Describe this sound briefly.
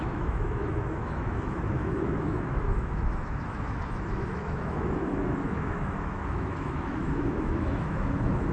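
Steady outdoor background rumble and hiss with a low hum running through it, and a few faint knocks.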